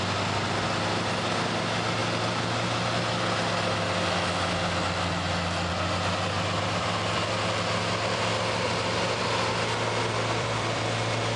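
John Deere 850J crawler dozer's diesel engine running steadily under load while it pushes a stuck, loaded truck through deep mud: a constant deep drone.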